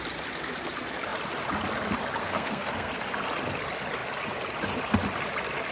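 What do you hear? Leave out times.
Mountain stream water rushing and splashing over rocks, a steady wash of sound.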